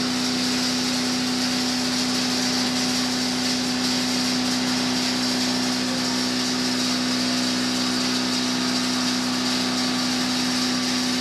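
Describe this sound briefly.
Belt-driven spice grinding machine (pulverizer) running steadily under its electric motor: a loud, constant drone with a high hiss over it.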